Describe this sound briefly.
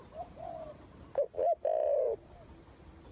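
Spotted dove cooing over and over, the stuttering coo used as a trapping decoy call.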